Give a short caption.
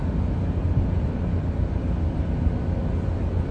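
Ship's machinery running steadily: a low, even rumble with a faint hum above it.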